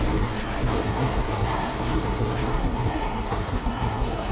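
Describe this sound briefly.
JR East E233 series 2000 electric train rolling in and slowing to a stop: wheels clacking over rail joints, with a faint motor whine.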